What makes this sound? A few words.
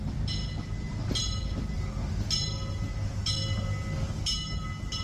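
locomotive bell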